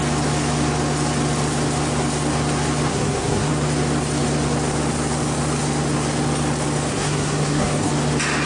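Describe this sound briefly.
Electric arc welding.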